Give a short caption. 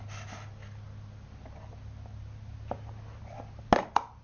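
Plastic food tub being handled, rustling.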